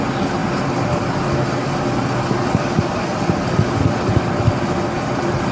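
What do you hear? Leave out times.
Steady background hum.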